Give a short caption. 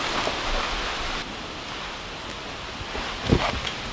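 Steady outdoor background hiss with a few light handling knocks on a wooden table.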